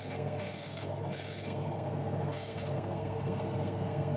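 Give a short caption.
Airbrush spraying paint onto a small die-cast metal model part: a run of short hissing bursts.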